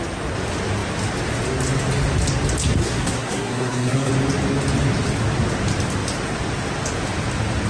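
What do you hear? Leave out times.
Heavy rain pouring steadily.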